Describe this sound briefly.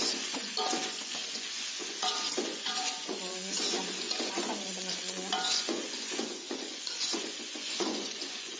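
Diced tempe, just coated in sweet soy sauce, sizzling steadily in a wok.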